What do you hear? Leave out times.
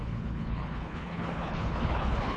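A motor vehicle's engine hum and road noise on the street, growing louder as it passes.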